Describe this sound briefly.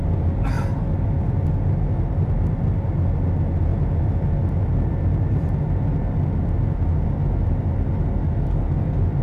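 Steady jet engine and airflow noise heard inside an airliner's cabin during the climb after takeoff: a loud, even, deep rumble with a faint steady hum above it.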